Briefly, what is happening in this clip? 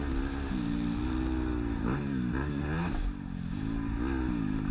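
Motocross bike engine heard close up from an onboard camera on the bike, revving hard and falling back over and over as the rider accelerates out of turns, shifts and shuts off into corners.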